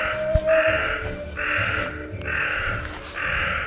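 A crow cawing over and over, about six caws at roughly one a second.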